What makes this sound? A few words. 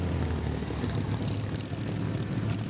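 lawn mower engine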